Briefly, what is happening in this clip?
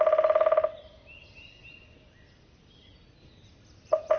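Recorded red-bellied woodpecker sounds played in turn. First come short call notes and drawn-out "kwur" calls.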